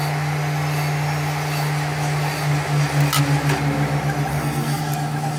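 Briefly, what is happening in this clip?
Manual lathe running with a steady hum while a small steel firing pin turns in the three-jaw chuck.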